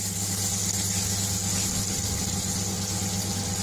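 Onion and green pepper pieces sizzling steadily in hot oil in an aluminium frying pan on a gas burner, over a steady low hum.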